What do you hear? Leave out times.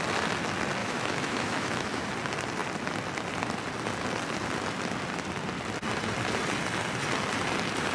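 Heavy rain falling.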